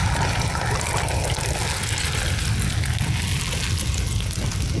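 Beaten egg sizzling in a frying pan over a wood campfire, a steady quiet hiss, with a few sharp crackles from the burning logs.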